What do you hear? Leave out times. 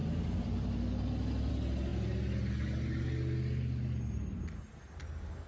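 A heavy engine passing close.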